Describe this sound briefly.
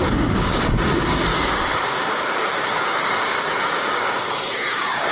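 Handheld gas torch flame hissing steadily as it is swept over wood.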